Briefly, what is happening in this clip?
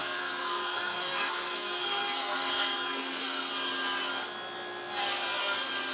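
Table saw ripping a wooden wheelbarrow handle lengthwise to slim it down.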